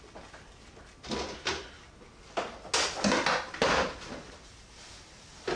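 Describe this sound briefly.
Handling noises from trimming a brisket with a knife on a plastic cutting board: a few short bursts of scraping and knocking.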